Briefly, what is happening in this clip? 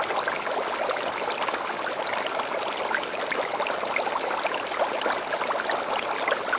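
Water in a home aquarium running steadily: a trickling rush with fine crackles, the sound of water moving through and splashing in the tank.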